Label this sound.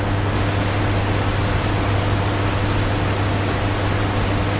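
computer mouse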